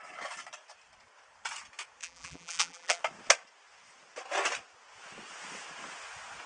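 Tools and small items being handled and put back on a workshop shelf: a run of sharp clicks and knocks, the loudest about three and a half seconds in, then a short scrape and a soft steady rustle.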